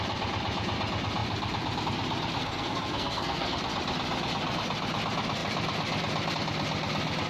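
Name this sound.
diesel engine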